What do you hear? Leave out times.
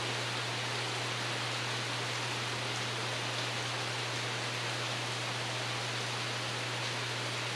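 Steady rain pattering on a porch roof, an even hiss with no breaks, over a steady low drone.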